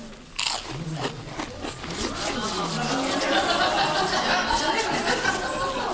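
Chewing and mouth sounds from people eating smoked mussels close to clip-on microphones, with faint murmured voices.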